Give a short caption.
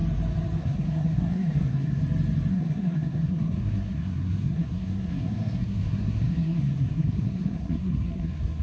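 1968 Chevrolet Camaro SS's V8 engine running loudly at idle.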